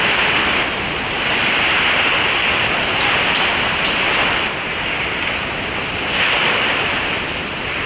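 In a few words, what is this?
waves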